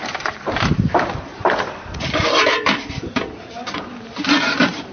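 Crab shells clicking and rattling against a metal basin in short, irregular clatters.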